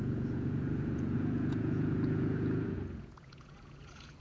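A boat motor running with a steady low rumble, cutting off abruptly about three seconds in.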